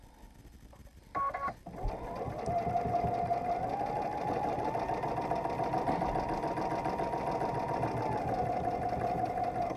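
Domestic sewing machine stitching steadily for about eight seconds while free-motion ruler quilting with the feed dogs lowered; its motor whine rises a little in the middle and drops back before it stops near the end. A short beep comes about a second in, just before the stitching starts.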